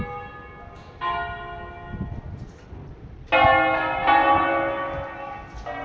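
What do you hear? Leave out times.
The seven-bell concert peal of Cremona Cathedral, tuned to A-flat, ringing in waves.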